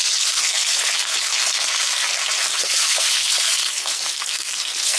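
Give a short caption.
Pieces of boal fish sizzling as they shallow-fry in hot mustard oil in an iron kadai. The sizzle starts suddenly as the fish goes into the oil and goes on as a dense, steady hiss.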